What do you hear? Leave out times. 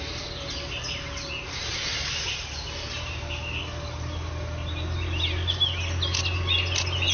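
Small birds chirping and trilling over a low steady rumble, with a few sharp ticks scattered through.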